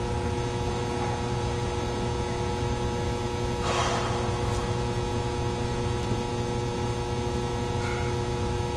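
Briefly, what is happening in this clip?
Steady electrical hum made of several constant tones.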